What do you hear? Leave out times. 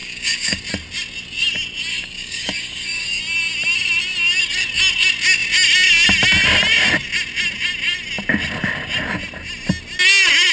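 Small motor of a radio-controlled Arctic Cat snowmobile model whining, its pitch wavering up and down with the throttle.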